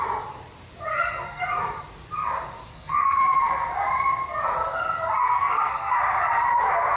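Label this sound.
dog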